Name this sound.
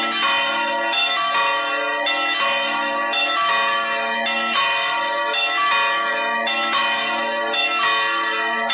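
church bell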